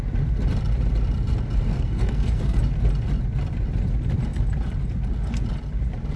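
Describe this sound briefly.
Car driving along a dirt road, heard from inside the cabin: a steady low rumble of engine and road noise.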